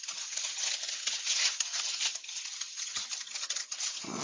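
Small clear plastic bags of diamond painting gems crinkling as they are handled, with steady crackling and small ticks. Near the end there is a brief vocal sound rising in pitch.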